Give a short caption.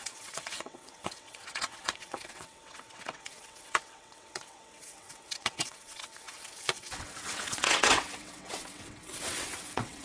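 Plastic packaging crinkling and tearing as a parcel is opened by hand: a plastic mailer bag, foam wrap snipped with scissors, and bubble wrap rustling.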